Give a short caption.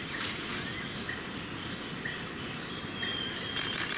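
Forest insects: a steady high-pitched drone throughout.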